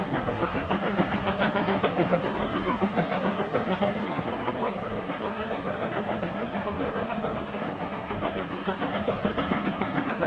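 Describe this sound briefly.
Steam tank locomotive working hard with a goods train, its exhaust beats coming in a quick, steady rhythm.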